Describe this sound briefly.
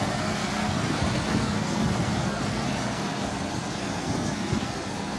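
MAN TGS 33.430 side-tipper truck's diesel engine running steadily as the rig drives slowly past.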